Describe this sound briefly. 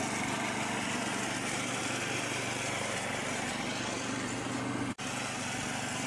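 Small engine of a MARKO tiller running steadily under load, driving a belt-driven snow-blower attachment as it throws snow.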